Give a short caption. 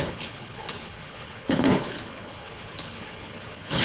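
Handheld electric drill running in two short bursts at a cabinet hinge.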